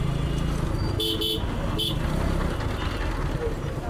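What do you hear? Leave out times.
Motorcycle engine running at low speed in busy street traffic.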